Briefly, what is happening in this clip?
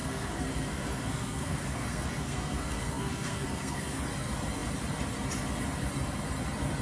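Crane truck's engine running steadily at idle, an even low rumble, while the boom holds a drywall load aloft.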